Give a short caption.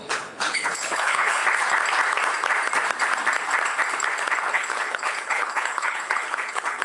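A grand piano's final chord rings and fades.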